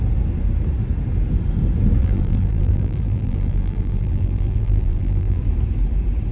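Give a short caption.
Steady low rumble of a car driving on a paved road, heard from inside the cabin: tyre and engine noise.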